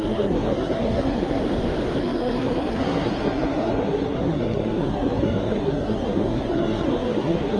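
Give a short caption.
Ocean surf: waves breaking and whitewater washing in the shallows, a steady, loud rush of water.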